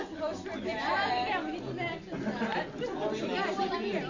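Several people talking at once: overlapping, unintelligible chatter.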